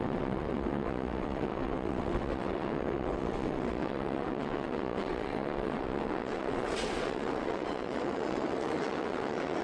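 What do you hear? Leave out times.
New York City Subway L train pulling into an underground station: a loud, steady rumble of steel wheels on rails as the cars roll along the platform.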